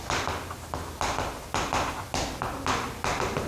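Chalk striking and dragging on a chalkboard as words are written: a dozen or so sharp, irregular clicks.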